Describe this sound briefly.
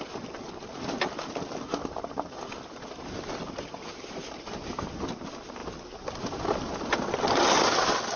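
Daymak e-bike riding over rough gravel ballast and through long grass.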